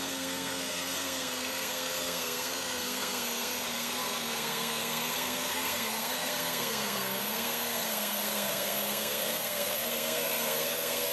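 Turbocharged diesel engine of a John Deere pro stock pulling tractor at full power while pulling the sled, with a steady high turbo whistle over the engine. The engine pitch dips and recovers several times, and the whistle and engine note drop away suddenly at the end as the throttle is cut.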